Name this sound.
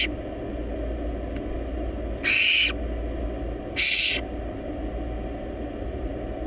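barn owl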